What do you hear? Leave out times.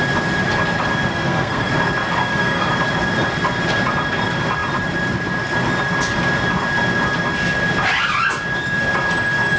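Steam-driven sawmill machinery running steadily.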